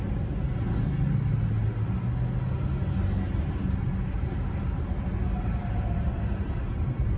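Steady low rumble of a car's engine and tyres heard from inside the cabin while driving slowly in heavy freeway traffic.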